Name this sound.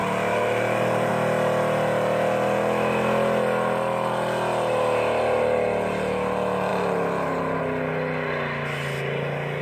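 car engine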